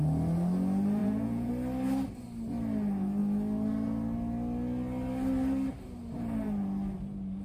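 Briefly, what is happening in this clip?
Honda Ballade VTEC's B16A four-cylinder heard from inside the cabin under hard acceleration.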